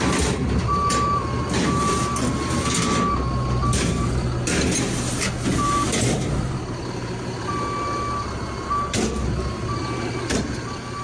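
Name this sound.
backup alarm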